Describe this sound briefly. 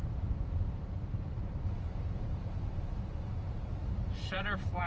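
Steady low road and tyre rumble inside the cabin of a moving Chrysler Pacifica Hybrid minivan.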